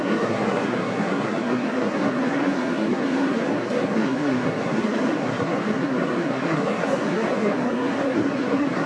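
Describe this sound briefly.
Steady interior noise of a 2008 Alstom R160A-2 subway car.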